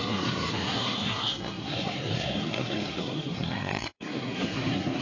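Dirt bike engines running, a dense steady din. The sound cuts out completely for an instant about four seconds in.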